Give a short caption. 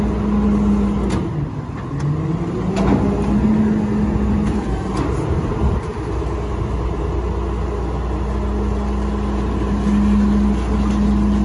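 Rear-loader garbage truck.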